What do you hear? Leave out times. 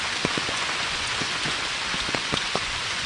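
Steady rain falling, with many close drops tapping sharply throughout.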